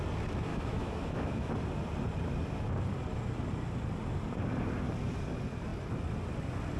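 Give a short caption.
Honda Beat scooter's single-cylinder engine running steadily at cruising speed, heard from the rider's seat along with road and traffic noise.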